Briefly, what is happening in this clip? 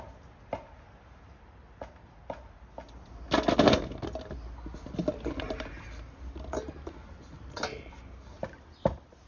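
Cleaver chopping on a wooden cutting board.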